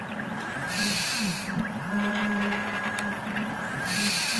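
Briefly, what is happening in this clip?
Stepper motor of a DIY 3D-printed ventilator driving a squeeze plate against a plastic jug, set to 30 breaths per minute. It gives a steady whine that swoops down and back up in pitch each time the plate reverses.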